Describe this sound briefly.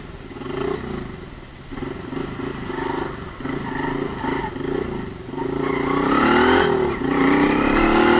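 Romet Ogar Caffe 125 motorcycle's single-cylinder 125 cc engine running under way.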